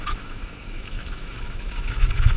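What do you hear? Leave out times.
Mountain bike riding fast down a rocky dirt singletrack: a rough, uneven rumble of tyres and wind on the helmet camera's microphone, with the bike rattling and a few sharper knocks as it hits rocks.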